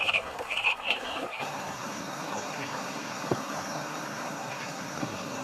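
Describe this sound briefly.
Short, harsh bird calls.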